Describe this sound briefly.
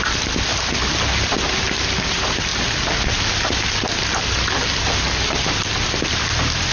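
Steady rain: a constant hiss with many separate drops ticking, over a faint low steady rumble.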